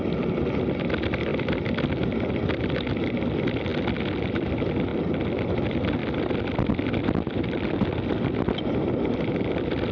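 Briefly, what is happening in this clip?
Wind rushing over the microphone and mountain-bike tyres rolling on a dirt road during a fast descent, a steady noise throughout.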